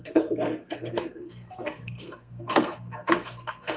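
Irregular light clicks and taps of a sheet-metal shield plate being set back onto an all-in-one PC's chassis, with a few louder knocks about three seconds in.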